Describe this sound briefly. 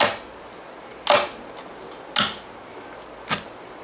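Fingers poking into clear red slime mixed with gold leaf flakes, each poke giving a sharp wet pop or click as the slime squelches and traps air.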